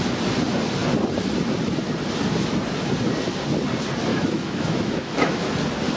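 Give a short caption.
Strong gale wind buffeting the microphone, a dense steady rush of wind noise.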